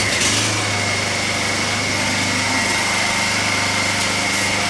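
Honda EU20i inverter generator's small four-stroke engine running steadily off load with the eco throttle on: an even low hum with a faint steady high whine above it.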